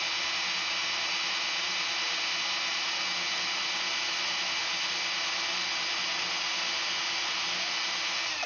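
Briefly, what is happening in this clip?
Cordless drill with a bit spinning against a stripped tri-point screw in an iPhone 7, an attempt to bite in and turn the screw loose.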